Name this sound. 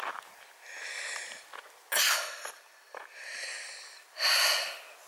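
breathing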